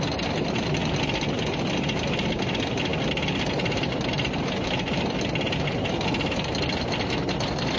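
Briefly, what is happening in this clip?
Wicker Man wooden roller coaster heard from on board: the train running along its wooden track in a loud, steady rumble, with wind on the microphone.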